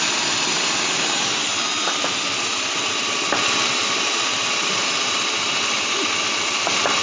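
Power drill running steadily under load as its bit cuts a pilot hole into the aluminum case of a Ford Edge power transfer unit (PTU). It starts just after the beginning and cuts off at the end.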